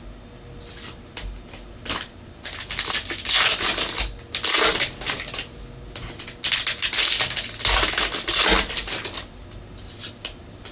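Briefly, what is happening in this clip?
Foil football-card packs being torn open and their wrappers crinkling, with the cards handled, in several short spells of rustling with a few sharp snaps and quiet gaps between.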